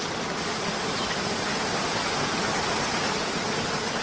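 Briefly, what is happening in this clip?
Steady rush of a mountain stream pouring over rocks.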